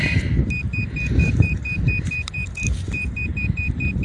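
Handheld GP Pointer pinpointer probe beeping rapidly, about five short high beeps a second, as it sits on a metal target in a plug of soil; the beeps stop just before the end. Low rustling of soil and stubble runs underneath, and a low steady hum comes in near the end.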